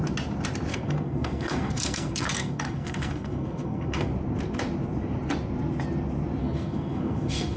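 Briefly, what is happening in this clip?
Scattered plastic and sheet-metal clicks and knocks as the laser scanner unit of an HP LaserJet Pro M501 printer is handled and seated in the printer's frame.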